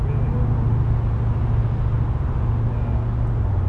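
Fire engine's engine running steadily: a low drone that drops slightly in pitch near the end.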